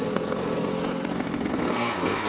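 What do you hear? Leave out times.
Two-stroke petrol engine of a 1:5-scale FG RC Beetle.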